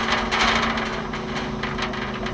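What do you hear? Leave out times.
Steady engine hum of a custom airsoft vehicle built on a 1989 Toyota 4Runner.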